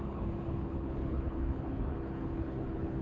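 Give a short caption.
Boat motor running at a steady speed, a constant droning hum.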